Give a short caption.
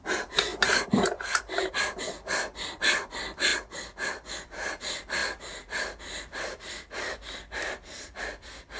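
A young woman gasps sharply.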